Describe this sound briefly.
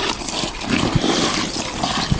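Rustling of a wet nylon carp weigh sling and unhooking mat being handled, with scattered clicks and knocks from its poles and clips.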